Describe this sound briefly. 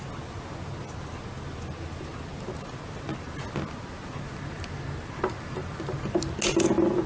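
Small metal clicks and taps of a hand tool and the steel extractor against a pistol bolt as the spring extractor is worked into its groove. The sounds are a few scattered clicks.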